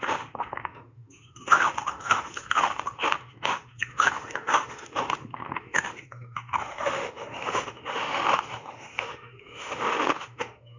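Ice chunks coated in matcha powder being bitten and chewed close to a lapel microphone: loud, irregular crunching, bite after bite, with a brief pause about half a second in.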